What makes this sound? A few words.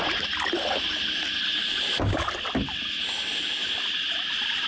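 fish splashing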